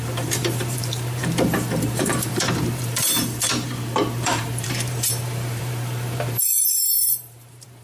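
Metal clicks and clinks of a rear brake caliper being worked over new brake pads and their anti-rattle clips, over a steady low hum. The caliper is binding, a little too tight to slide on. A denser metallic rattle comes just before the hum cuts off abruptly about seven seconds in.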